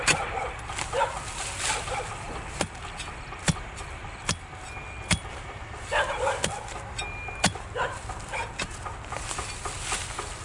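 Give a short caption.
A narrow-bladed digging spade (thuổng) chopping repeatedly into hard soil, with sharp strikes at irregular intervals. A dog barks now and then in the background.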